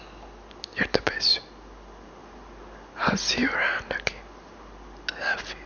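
A man whispering close to the microphone in short breathy bursts, with a few soft sharp clicks about a second in.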